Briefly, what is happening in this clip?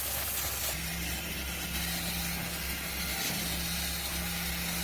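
Concrete pump engine running steadily as concrete is pumped into pool wall formwork, with a higher whine that comes and goes and two sharp knocks.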